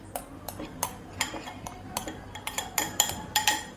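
Steel spoon scraping and knocking against a glass bowl and a stainless-steel bowl as ground peanuts are emptied out: a quick, irregular run of clinks and taps, busier in the second half.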